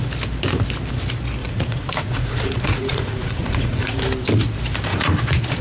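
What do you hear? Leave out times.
Stack of sleeved trading cards being handled and flipped through: scattered light plastic clicks and taps with brief rustles.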